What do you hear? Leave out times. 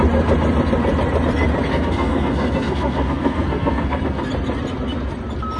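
Heavy diesel earthmoving machinery running steadily under load.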